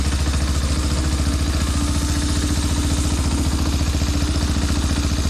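A go-kart's small single-cylinder engine running steadily with a fast, even beat, holding the same speed throughout.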